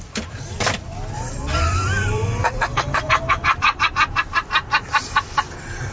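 Tesla Model X P100D accelerating hard, heard inside the cabin: the electric drive motors' whine rises steadily in pitch for about four seconds and then levels off, over tyre and road rumble. Through the second half someone laughs in quick bursts.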